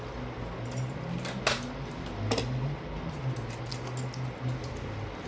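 Metal chopsticks and spoon clinking and tapping against bowls and dishes while eating, with two sharper clinks about one and a half and two and a half seconds in, over a low wavering hum.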